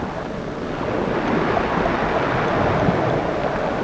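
Steady background hiss and rumble with no distinct events, like wind or noise on an open microphone.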